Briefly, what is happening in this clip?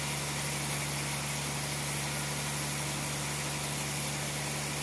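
Band sawmill running steadily without cutting: a constant machine hum with a strong low drone.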